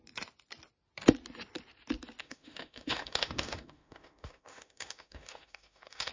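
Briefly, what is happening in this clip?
Thin plastic wrapping crinkling and tearing in irregular bursts with short pauses as a Zuru 5 Surprise Mini Brands capsule is unwrapped by hand.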